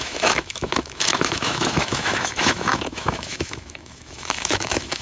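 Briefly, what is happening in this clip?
Paper-wrapped gauze pad packets and the kit's clear plastic pockets being handled and shuffled, rustling and crinkling unevenly with many small sharp clicks.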